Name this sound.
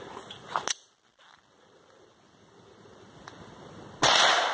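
pistol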